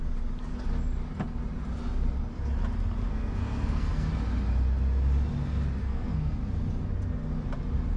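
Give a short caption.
A Renault refuse truck's diesel engine and road noise heard from inside the cab while driving, the engine note rising and falling with speed.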